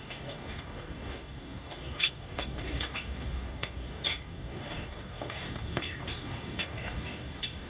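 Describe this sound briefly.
Scattered sharp metallic clinks of hand-forged steel knife blanks being shifted and set down with tongs, knocking against one another.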